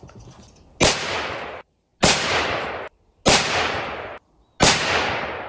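Four shots from a bolt-action .30-06 rifle with an 18-inch barrel, fired unsuppressed. They come about a second and a quarter apart, and each has a short echo that cuts off suddenly.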